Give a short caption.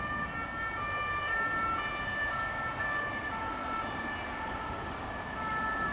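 French two-tone sirens from a convoy of prison-administration vans and a police car, several sirens sounding at once so their alternating high-low notes overlap, over steady city traffic noise.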